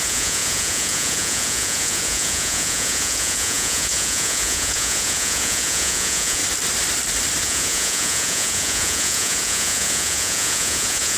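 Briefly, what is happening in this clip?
Heavy thunderstorm: rain falling in a steady hiss.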